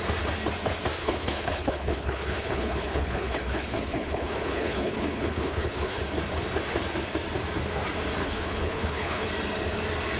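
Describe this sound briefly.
Freight train of coal hopper cars rolling past at speed: wheels clicking over the rail joints in a running rhythm over a continuous steel-wheel rumble.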